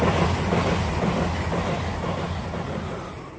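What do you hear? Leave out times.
ICE high-speed electric train passing at speed: the rush of wheels and air with a fast clatter of wheels on the rails.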